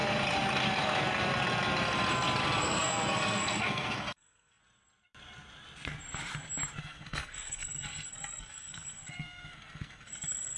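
Fire engine siren winding down, its pitch falling slowly over about four seconds over a loud engine rumble, then cutting off abruptly. After a second's silence, a quieter low vehicle rumble with scattered clicks.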